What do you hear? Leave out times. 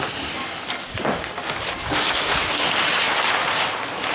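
Small rubber ink brayer rolled back and forth over an inked printing plate.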